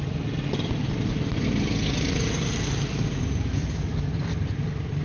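Steady motor vehicle engine noise, swelling a little around the middle, with a few light clicks.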